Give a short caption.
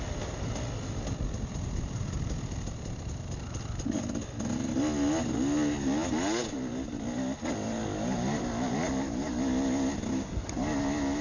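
Enduro dirt bike engine being ridden off-road, its note climbing and dropping again and again as the throttle is opened and closed.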